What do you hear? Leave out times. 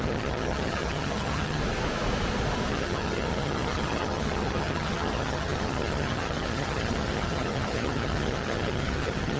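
Bash Bish Falls rushing.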